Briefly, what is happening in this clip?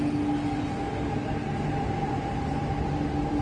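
MTR Kwun Tong Line electric metro trains running at a platform, with steady motor hum and low rumble.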